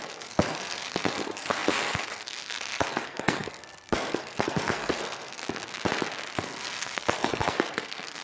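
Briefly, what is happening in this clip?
Consumer aerial fireworks firing in a rapid barrage: a dense run of launch thumps, bursts and crackling, with a few brief lulls.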